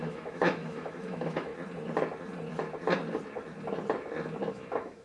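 Milling machine's knee being lowered: a steady hum from the knee's drive with a regular tick about twice a second, stopping about five seconds in.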